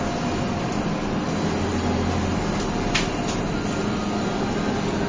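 Steady low machine hum, with a couple of faint light clicks.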